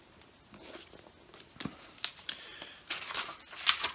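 Paperback book being handled, its cover and pages rustling faintly with a few small clicks as it is turned over and opened.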